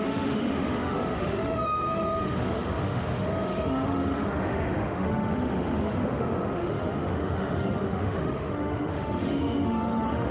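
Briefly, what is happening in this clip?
Steady din of a busy underground metro station heard from a descending escalator: a continuous rail-like rumble with crowd voices mixed in.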